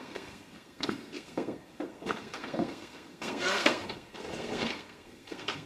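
Scattered soft knocks, clicks and rustles at an irregular pace, the handling noise of moving along and reaching into shelves of china and glass.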